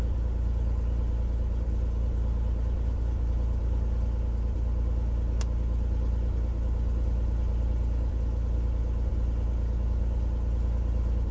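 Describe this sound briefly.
Single-engine piston aircraft engine and propeller running at a steady speed, heard inside the cockpit, with a constant low drone.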